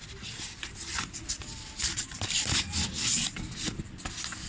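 Paper wrapping of a screen protector being handled, rustling faintly with scattered soft clicks and taps, one sharper click about midway.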